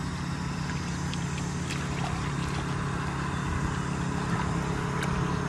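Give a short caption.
A steady, low engine drone runs throughout, over faint splashes and ticks of hands working in shallow muddy water.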